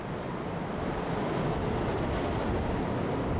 sound of the waves
Zoom H2n MS +XY
Taitung County, Taiwan